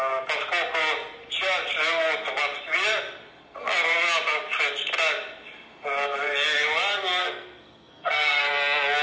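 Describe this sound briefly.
Speech.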